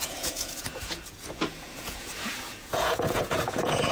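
Trading cards being handled: a single light tap about one and a half seconds in, then from about three seconds in a quick run of clicks and rustles as cards are squared and set onto a stack.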